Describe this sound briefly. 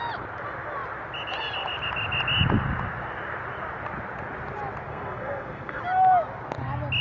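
Indistinct voices of coaches, players and spectators calling out across an open football field, in short scattered shouts over a steady outdoor background.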